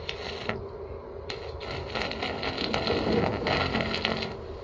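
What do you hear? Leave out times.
Stick welding on a steel box-section beam with a small inverter arc welder.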